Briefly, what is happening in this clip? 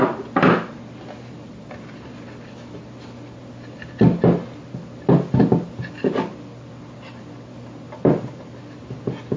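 Knocks and clatter of a finned metal mini PC case being handled, turned over and set down on a wooden tabletop, with a screwdriver laid down. About a dozen separate knocks come in small clusters.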